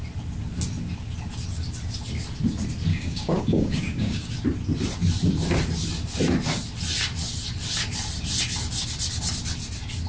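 Wet paintbrush scrubbing on the paper page of a paint-with-water book: faint, quick repeated brush strokes that grow busier after the first few seconds, with a few soft low bumps around the middle.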